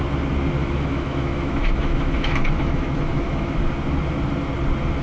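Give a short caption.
Cat 308 CR excavator's diesel engine running steadily while the hydraulics work the boom and bucket, heard from inside the cab.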